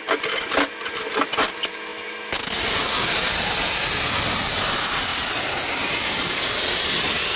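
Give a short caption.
Miller MIG welder's arc crackling and hissing on the steel plate of a small backhoe bucket. There are four long steady runs, and between them stretches of short stop-start bursts and gaps, in sped-up footage.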